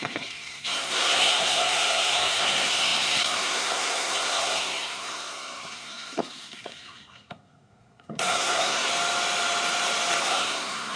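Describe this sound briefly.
Handheld electric power tool working wood, switched on again and again.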